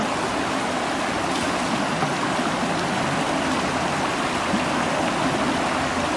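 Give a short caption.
Small stream running over rocks: a steady rush of flowing water.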